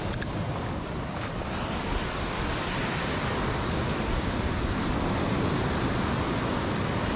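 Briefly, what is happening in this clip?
Steady rush of surf and wind on the beach, with wind buffeting the microphone.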